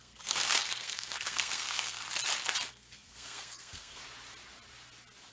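Foil trading-card pack wrappers crinkling as they are handled. The crinkling starts about half a second in, lasts about two seconds, then fades to faint rustling.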